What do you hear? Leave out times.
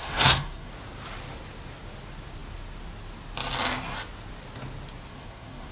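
Steel pointed nib (Hunt 101) scratching across paper as ornamental strokes are drawn.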